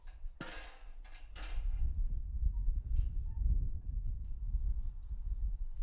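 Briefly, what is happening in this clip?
Tubular steel farm gate rattling and clanking as it is handled.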